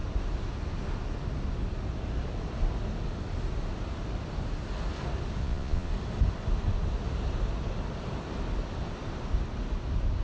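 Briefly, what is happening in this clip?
Ocean surf breaking and washing up the beach, a steady rushing, with low gusty rumble of wind on the microphone.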